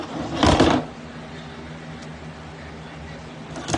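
Work-table handling noise: a short, loud clatter or rustle about half a second in, and a lighter knock near the end as hand pliers are set down on the table, over a faint steady hum.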